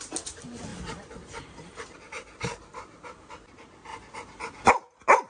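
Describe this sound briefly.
Labrador retriever panting in a rhythmic run of quick breaths.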